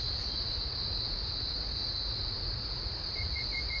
Zhonggua Rd., 桃米里, Puli Township, Taiwan - In the morning
Bird calls, Chicken sounds, Cicadas cry
Nantou County, Taiwan, 3 September 2015